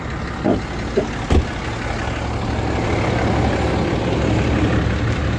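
Cummins 6.7 inline-six turbo-diesel idling with a steady low hum, with a few short knocks and clicks between about a half and one and a half seconds in; the idle grows slightly louder after them.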